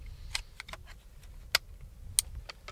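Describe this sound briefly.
Tikka T3x Lite rifle being handled and loaded: a scattered series of sharp metallic clicks and clacks from the magazine, cartridges and action.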